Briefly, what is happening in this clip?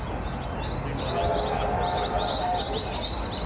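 Many small birds chirping busily and continuously, over a steady low background rumble.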